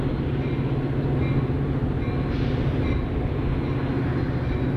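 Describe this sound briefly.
Metra commuter train's EMD F40PH-series diesel locomotive running with a steady, unchanging drone.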